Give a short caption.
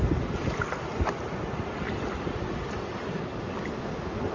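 Ocean surf washing up and draining back over a sandy beach, with wind buffeting the microphone in a steady low rumble.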